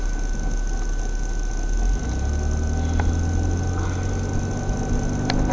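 Car engine and road noise heard inside the cabin through a dashcam's microphone, with a steady high whine. About two seconds in, the car pulls away from a stop and the engine note rises.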